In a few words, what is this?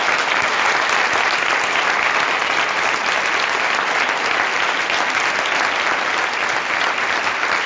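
applause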